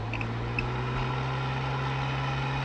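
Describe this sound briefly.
Toyota Altezza's 1G-FE straight-six heard at the tailpipe through an Apexi aftermarket exhaust.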